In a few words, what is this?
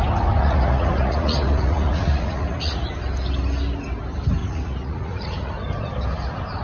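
bird flock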